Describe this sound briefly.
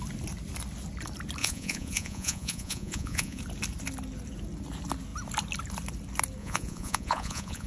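Smooth-coated otter eating fish, with many sharp crunching and clicking chewing sounds, over water sloshing in a metal basin of small fish.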